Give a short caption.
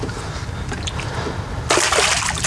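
A hooked sheepshead thrashing at the surface beside the kayak.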